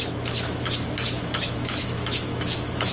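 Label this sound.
knife sharpening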